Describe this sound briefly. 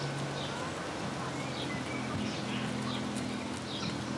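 Small garden birds chirping in quick, high, scattered notes over the low, drawn-out murmuring clucks of hens.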